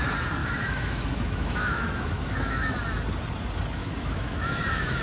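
A bird calling about four times, each a short arching call, over a steady hum of road traffic.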